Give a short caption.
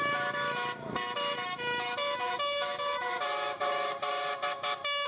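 A tour bus's telolet horn, a set of electrically switched air horns, playing a tune in quick jumping notes, with several tones sounding at once.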